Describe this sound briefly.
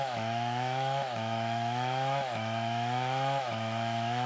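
STIHL chainsaw at full throttle ripping lengthwise through a palm log.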